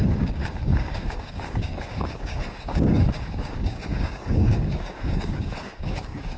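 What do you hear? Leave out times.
Footsteps crunching through packed snow at a walking pace.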